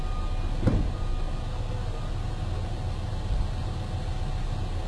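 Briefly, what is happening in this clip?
Steady low rumble of a motor vehicle.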